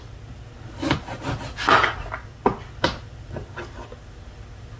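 Kitchen knife cutting through lemons and knocking on a cutting board: a handful of sharp, irregular cuts and taps, the loudest about two seconds in, fading to faint ticks near the end.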